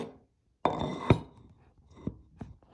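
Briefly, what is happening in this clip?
Handling noise of a phone being set down and shifted about on a bathroom sink counter: irregular scraping and rubbing with several sharp knocks and clicks.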